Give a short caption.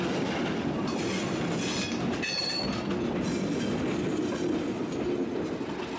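Alco RS32 diesel locomotive.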